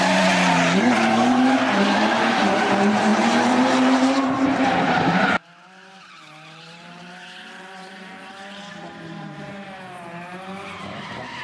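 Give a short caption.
A drift car's engine revving hard, pitch rising and falling with the throttle, over the skidding of its tyres as it slides.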